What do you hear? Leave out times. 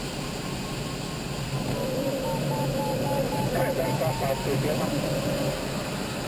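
Audio variometer in an ASH 25 glider cockpit beeping in quick succession, its pitch slowly rising and falling as the glider circles in a thermal, over a steady rush of airflow around the canopy.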